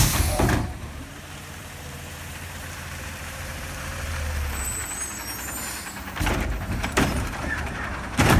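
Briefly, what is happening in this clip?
Front-loading recycling truck working its front-mounted automated cart arm: the engine runs and revs up to drive the hydraulics while the arm lifts, tips and lowers a plastic recycling cart, with repeated clanks and bangs as the cart and its contents hit metal.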